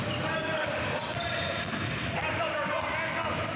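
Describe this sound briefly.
Basketball game play on a hardwood gym floor: a ball being dribbled, short high squeaks, and players' voices calling out indistinctly.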